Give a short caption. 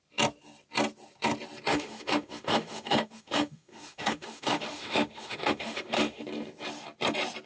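Fabric scissors cutting through folded Ankara cotton, the blades closing in a string of crunchy snips.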